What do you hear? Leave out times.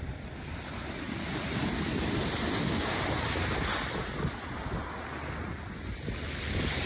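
Sea surf breaking and washing over a pebble beach, swelling and falling, with wind buffeting the microphone.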